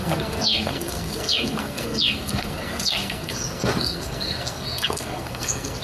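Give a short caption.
Bird calling.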